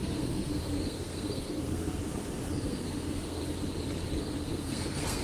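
A large machine running steadily with a low hum and a high whine; the whine drops out for about a second near the middle, and faint rapid ticking starts near the end.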